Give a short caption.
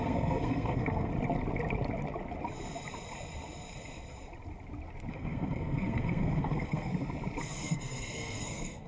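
Scuba diver breathing through a regulator underwater: a hissing inhale through the demand valve.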